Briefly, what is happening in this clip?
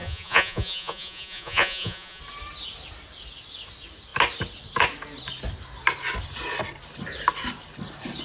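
Kitchen knife chopping onion on a wooden cutting board: sharp, irregular knocks of the blade on the board in quick runs, with pauses between them.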